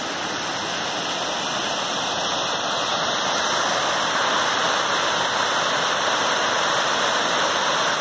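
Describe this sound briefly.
Small waterfalls spilling over rock ledges into pools.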